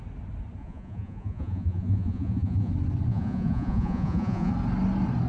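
A motor vehicle's engine rumbling as it drives by, growing louder about one and a half seconds in and staying up.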